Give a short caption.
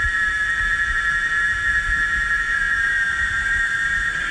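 Chorus of cicadas calling: several steady, high buzzing tones overlap, some with a fast pulsing trill. The blend of calls shifts abruptly several times.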